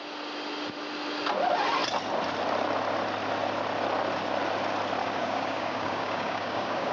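Six-cylinder air-cooled Jabiru 3300 aircraft engine being started: it cranks briefly, catches about a second in with a loud burst, then settles into a steady idle.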